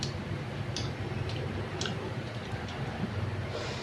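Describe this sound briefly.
Someone eating spicy instant noodles with chopsticks: scattered small clicks.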